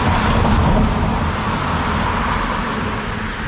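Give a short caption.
A car passing on the street.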